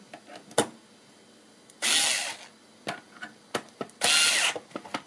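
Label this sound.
cordless screwdriver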